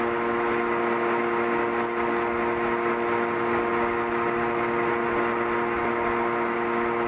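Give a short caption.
Metal lathe turning down a steel bar under a cutting tool: a steady machine whine of several tones over an even hiss.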